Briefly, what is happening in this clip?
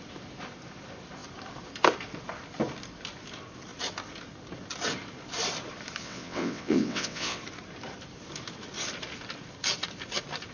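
Room tone in a quiet meeting room with scattered small knocks, clicks and rustles, as of people shifting in their seats and handling paper.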